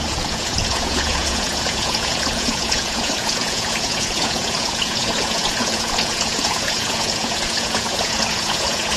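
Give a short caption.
Steady sound of running water, like a stream, continuous and even throughout, with a faint low hum underneath.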